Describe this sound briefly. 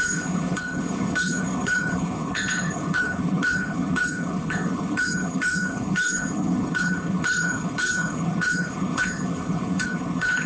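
Blacksmith's hammer striking hot rebar on an anvil to forge a spike, each blow ringing off the anvil.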